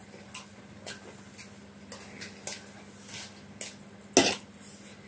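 Close-miked eating: small wet clicks of chewing, then two much louder short noisy sounds about a second apart near the end.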